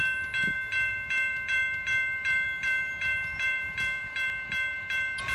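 Railroad grade-crossing bell ringing in rapid, even strokes, about three a second, warning of an approaching train while the gates are down; the ringing stops abruptly near the end.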